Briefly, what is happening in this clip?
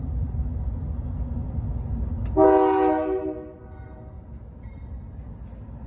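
Freight train led by a GE diesel locomotive.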